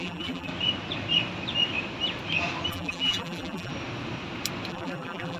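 Birds chirping in short, repeated calls during the first half, over a steady background hiss, with a couple of faint clicks later on.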